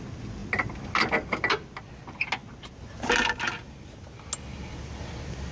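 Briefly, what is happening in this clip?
Metal clicks and clinks of a wrench on bolts as the new engine mount's bolts are put back in and tightened, coming in irregular clusters of quick clicks.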